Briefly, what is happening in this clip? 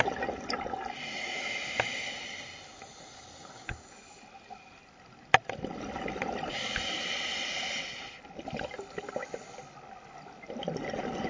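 Scuba regulator breathing underwater.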